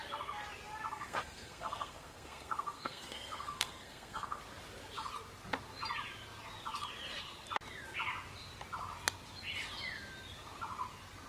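Birds calling: a steady run of short calls about twice a second, with higher, falling chirps over them. A few sharp clicks stand out, from taro stems being cut and peeled on a boti blade.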